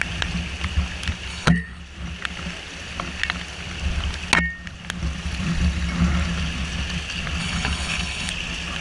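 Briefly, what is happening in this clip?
Rushing water of a shallow rocky rapid around a canoe, with a steady low rush.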